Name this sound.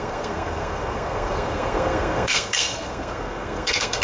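air rifle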